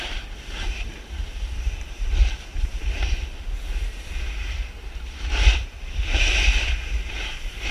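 Snowboard sliding down packed snow, its edge scraping the surface in a series of hissing swishes with the loudest about five and a half seconds in. Wind rumbles on the microphone throughout.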